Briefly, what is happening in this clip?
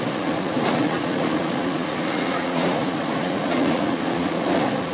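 Electric train running along the track, heard from inside the front of the car: a steady rumble.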